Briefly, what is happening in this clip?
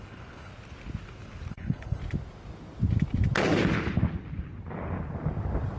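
Carl Gustaf 84 mm recoilless rifle live fire on a range.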